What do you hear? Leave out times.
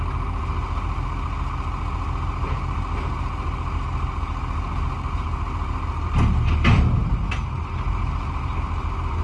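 Farm tractor engine running steadily at a constant speed.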